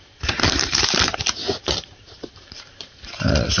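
A foil Pokémon Celebrations booster pack being torn open and crinkled by hand: a burst of tearing and crinkling in the first couple of seconds, then a few faint clicks as it is handled.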